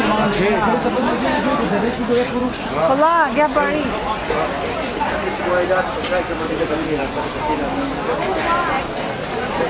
Maribor, Vodnikov Trg, market - market walk before noon
slow walk over crowded market, flood of plastic bags